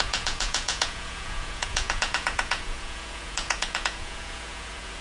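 Quick, light taps of a hard tool against wood in three rapid runs of about eight strikes a second: a new wooden leg being tapped down into its hole in a stump table.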